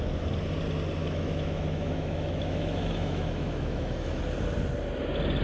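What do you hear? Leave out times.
4x4's engine running under load while driving through soft sand dunes.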